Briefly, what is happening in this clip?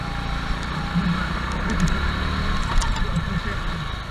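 Go-kart engine running under race load, its pitch rising and falling as the kart accelerates and lifts through the corners.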